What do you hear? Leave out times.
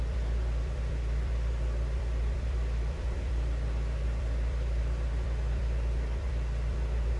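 A steady low hum with a faint hiss that does not change; no separate knocks or clicks stand out.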